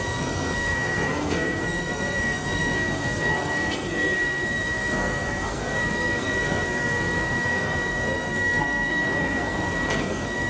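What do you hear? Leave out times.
Steady foundry machinery noise with a constant high-pitched whine, and a few light knocks scattered through it.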